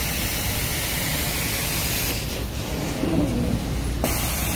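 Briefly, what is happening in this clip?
Carpet-cleaning extraction wand spraying hot water into a carpet and sucking it back up: a loud, steady hiss over a low rumble.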